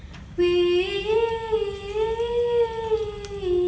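Sixth-grade children's choir singing a slow, sustained unison line a cappella. The pitch rises gently about a second in and settles back down near the end.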